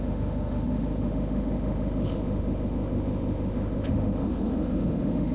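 Steady low rumble of a vehicle engine running, heard from inside the cab, with a couple of faint brief ticks.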